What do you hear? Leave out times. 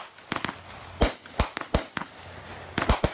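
Aerial fireworks bursting overhead.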